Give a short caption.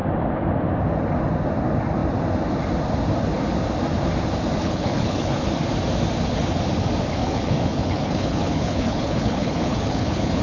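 Waterfall pouring into a rocky pool: a steady, unbroken rush of falling water.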